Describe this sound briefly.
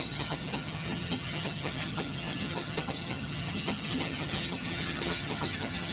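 Passenger coaches of an express train rolling past close by, their wheels clattering over the rail joints in a steady rumble.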